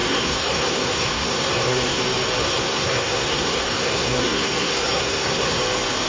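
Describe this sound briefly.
Haas VF-3 CNC vertical mill.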